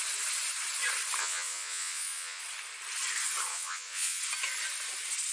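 Pointed gourd (parwal) and soya chunks frying in spiced masala in a steel kadhai, a steady sizzle while a steel spatula stirs them.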